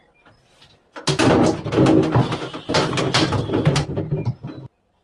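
Clattering and knocking from a glass-door IKEA Milsbo cabinet being handled, its metal frame, doors and glass fittings rattling, with some pitched creaking in among the knocks. It starts about a second in and stops shortly before the end.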